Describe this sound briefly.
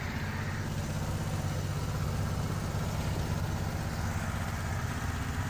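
Small gasoline engine of a home-built 24-volt generator running steadily at about 2100 rpm, belt-driving the alternator.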